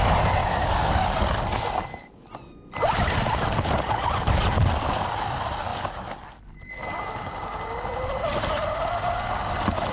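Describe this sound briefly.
Onboard sound of an RC car driving over a rough road with dry leaves: the motor whines, rising and falling in pitch with the throttle, over the rattle and hiss of the tyres.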